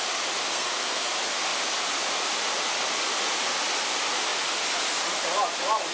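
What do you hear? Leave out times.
Waterfall in high flow pouring heavily into its plunge pool: a steady rush of water.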